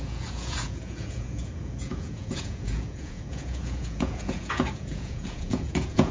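Hands pressing a rolled, filled bread dough down into an aluminium loaf pan: soft rubbing and patting of the dough, then several light knocks from the metal pan on the stone counter in the second half, the loudest near the end.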